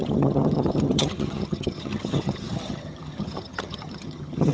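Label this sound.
wind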